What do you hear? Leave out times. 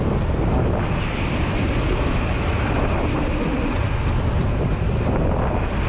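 Wind rushing over the mic of a KTM RC 200 motorcycle ridden at highway speed.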